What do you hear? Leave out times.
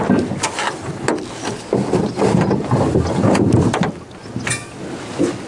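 A wet trap net being hauled by hand over the side of a metal boat: water splashes and drips, and the net, floats and rope knock and rub against the hull.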